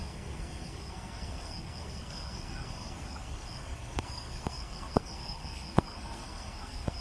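Insects chirping in a steady, pulsing high trill of the cricket kind. From about halfway through, a few sharp crackles of footsteps on dry leaf litter and twigs come in, growing more frequent near the end.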